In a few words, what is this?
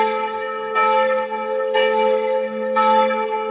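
church bell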